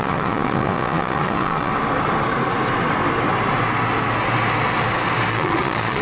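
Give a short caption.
Model trains running on an exhibition layout: a steady mechanical rumble.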